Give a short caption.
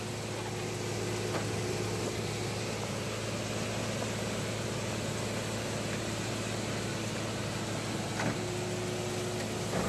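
Engine of a Tenias continuous almond-harvesting machine running steadily.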